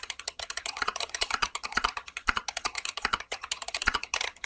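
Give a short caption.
Typing on a GMMK Pro mechanical keyboard with lubed Gazzew Boba U4T tactile switches, Durock stabilizers and PBT keycaps on a polycarbonate plate.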